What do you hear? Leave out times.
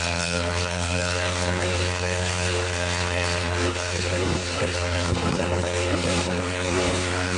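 Case IH 1455 XL tractor's six-cylinder diesel pulling hard through a stainless straight exhaust stack while dragging a subsoiler deep in the soil, running at a steady, unchanging pitch.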